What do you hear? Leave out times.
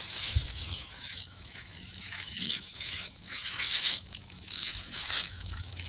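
Swiss chard leaves rustling and tearing as they are picked from the plant, in irregular scratchy bursts.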